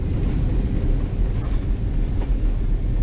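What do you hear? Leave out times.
Boeing 767 cabin noise while rolling out after landing: a steady low rumble of the engines and wheels on the runway.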